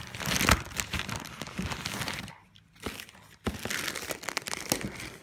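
Plastic packaging crinkling and rustling as it is handled and pulled open, with a short lull about halfway through.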